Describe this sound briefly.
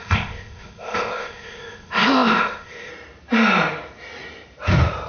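Hard, breathy gasps and groaning exhales of a woman working through dumbbell burpees with renegade rows.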